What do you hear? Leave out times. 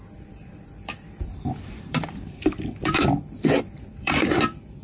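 Metal slotted skimmer clinking and scraping against the sides of a large metal cooking pot while stirring mutton shanks and onions in broth.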